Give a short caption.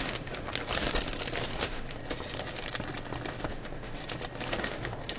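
Plastic zip-top storage bag crinkling as it is pulled open and handled, with many small irregular crackles while chopped green onions are shaken out of it.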